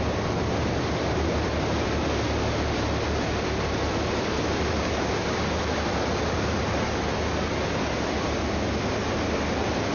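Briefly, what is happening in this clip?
Ocean surf breaking close to shore and foam washing up the sand: a loud, steady rush of noise.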